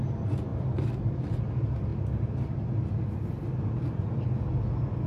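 Close-up chewing of crunchy raw cucumber: repeated crisp crunches over a steady low hum.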